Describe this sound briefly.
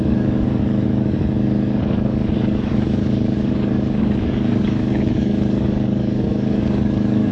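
Kawasaki Ninja 400 parallel-twin engine running at steady cruising revs, heard from on the bike.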